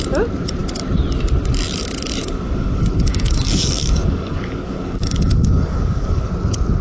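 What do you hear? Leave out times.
Mitchell 300 spinning reel being cranked in repeated spurts, its gears whirring as line is wound in against a hooked grass carp.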